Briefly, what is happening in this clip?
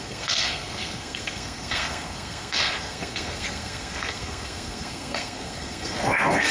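Branches snapping in the forest as a large bull breaks limbs off trees.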